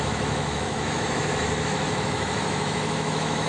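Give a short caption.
Scania 113M 320's 11-litre straight-six diesel engine running under a heavy load, heard from inside the cab.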